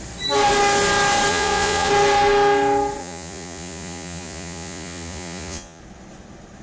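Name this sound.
train horn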